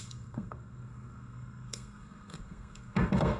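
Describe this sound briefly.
Pliers and wires being handled while splicing wires into butt connectors: scattered sharp clicks and knocks.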